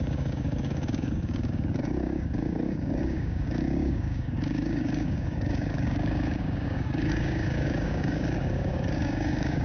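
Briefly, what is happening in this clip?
KTM four-stroke dirt bike engine running under load as it is ridden over a rough, muddy track, its note rising and falling with the throttle, heard loud and close from the bike itself.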